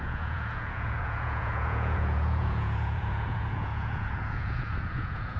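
A motor vehicle passing on the road, its engine hum and tyre noise swelling to a peak about halfway through, then easing off.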